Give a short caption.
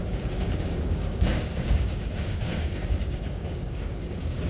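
Steady low road rumble heard from inside a vehicle's cabin as it crosses a bridge, with scattered light knocks and rattles.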